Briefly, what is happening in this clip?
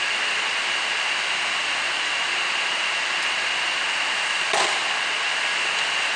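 Butt fusion welding machine running with a steady whirring hiss and a high steady whine.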